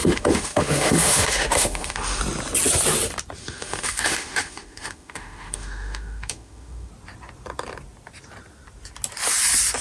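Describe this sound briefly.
Cardboard packaging being handled: an eyeshadow palette in its cardboard sleeve is slid out of a cardboard box, rustling and scraping against it.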